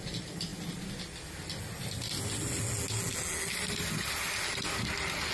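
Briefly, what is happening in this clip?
Model railway passenger train, a steam-outline locomotive pulling coaches, running past on the layout track.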